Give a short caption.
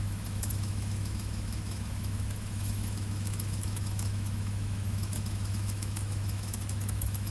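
Computer keyboard typing: scattered light key clicks over a steady low hum.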